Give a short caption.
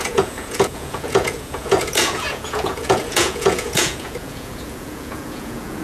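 Industrial sewing machine stitching fabric in short runs.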